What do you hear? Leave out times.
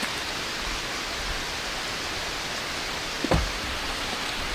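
Wooden poles knocking together as they are handled and set into a frame.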